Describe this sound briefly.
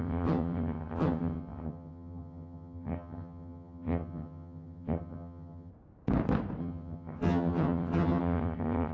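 Aerial firework shells bursting in quick succession, a long run of sharp, echoing bangs.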